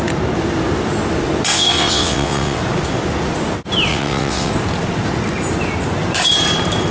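Two putted golf discs striking the hanging chains of a disc golf basket, each a sudden metallic chain rattle that rings briefly, about one and a half seconds in and again near the end.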